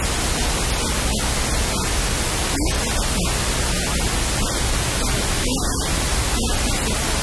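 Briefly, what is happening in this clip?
Steady static hiss covering the whole recording at an even level, with no distinct sound over it.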